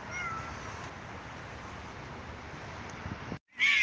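Cats meowing over a steady outdoor hiss: a faint short falling mew about half a second in, then, after a sudden brief dropout, one loud meow falling in pitch at the very end.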